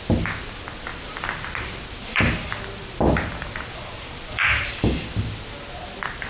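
Pool balls set down on the table cloth by hand and clicking against one another as they are pushed together into a tight rack: irregular knocks and light clicks, with a few louder ones in the middle.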